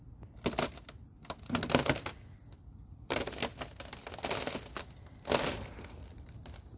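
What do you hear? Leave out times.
Boots stepping across thin puddle ice.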